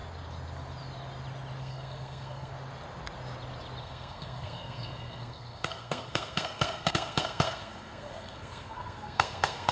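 Paintball markers firing rapid strings of sharp shots, about five or six a second, from about five and a half seconds in. The shots pause for a second or so, then start again near the end.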